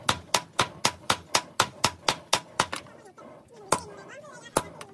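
Hammer blows on a red-hot steel knife blade over a small anvil during forging: a quick, even run of about a dozen strikes at roughly four a second, then two single blows about a second apart.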